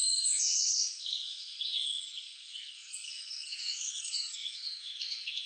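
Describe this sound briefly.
A chorus of birds singing together.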